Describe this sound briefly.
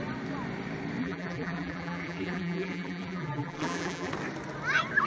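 Steady street background of vehicle hum and voices.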